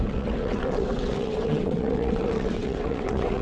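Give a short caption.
Electric one-wheel board's hub motor whining, its pitch wavering up and down with speed as it rolls along a dirt trail. Wind noise on the microphone runs underneath.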